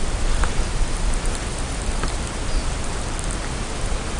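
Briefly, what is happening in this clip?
Steady, even hiss like light rain, with a low rumble underneath and a few faint ticks.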